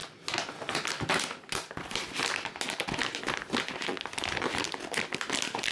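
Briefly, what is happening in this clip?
Clear plastic packaging crinkling and rustling densely as a tablet folio cover is handled and pulled out of its plastic bag.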